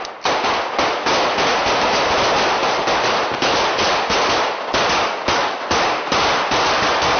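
Sustained gunfire in a street shootout, handguns among the weapons: dozens of sharp shots in quick, overlapping succession, several a second. It starts suddenly just after the start and eases off right at the end.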